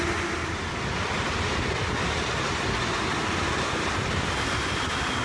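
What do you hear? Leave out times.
Paris Métro train pulling out of the platform.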